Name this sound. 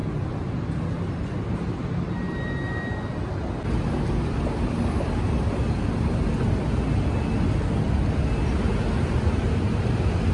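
traffic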